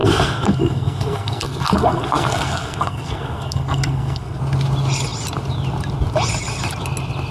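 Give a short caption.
Clicks and knocks of a spinning reel and fishing tackle being worked from a kayak while a hooked fish is fought.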